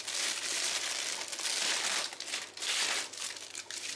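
Clear plastic packaging bag crinkling and rustling as it is pulled off an artificial flower bouquet and handled, an irregular crackle that comes and goes.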